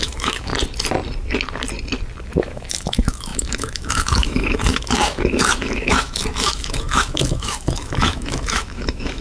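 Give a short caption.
Close-miked ASMR chewing of French fries: many irregular, sharp wet mouth clicks and smacks as the fries are bitten and chewed.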